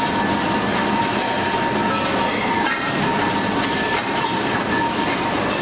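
Steady machinery din of a metal-forming press line, with a constant whine running through it.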